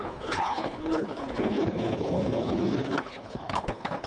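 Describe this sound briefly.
Skateboard wheels rolling on rough pavement.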